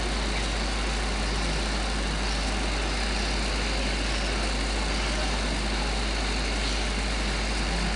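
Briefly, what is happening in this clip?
A steady low hum under an even hiss, unchanging throughout, with no distinct events.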